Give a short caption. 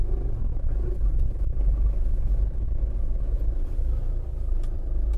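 Steady, loud low rumble of a car's cabin from the engine and road while the car creeps along slowly, with people's low voices inside.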